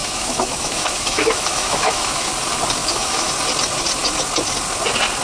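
Okra frying with onion and chilli in oil in a wok, with a steady sizzle, while a spatula stirs it, scraping and tapping against the pan in short irregular strokes.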